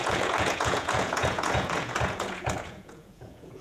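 Audience applauding, fading out about three seconds in.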